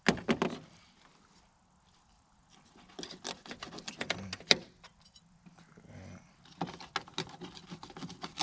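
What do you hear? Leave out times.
Irregular scraping, rustling and light knocks as a dead gray squirrel is handled and cut with a knife on a plastic pickup bed liner, in short bursts with pauses between.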